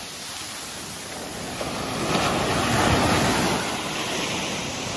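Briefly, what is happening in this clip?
Small sea waves breaking and washing up a sandy beach.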